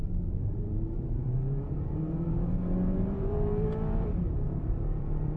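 Honda Civic 2.0 four-cylinder engine, heard from inside the cabin, at full throttle in a standing-start 0–100 km/h run. The revs climb, drop at an upshift made with the paddle shifters about four seconds in, then climb again.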